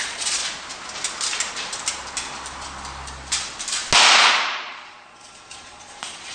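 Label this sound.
capacitor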